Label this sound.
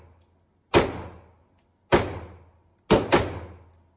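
pistol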